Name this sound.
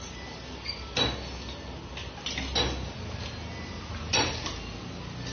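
metal utensils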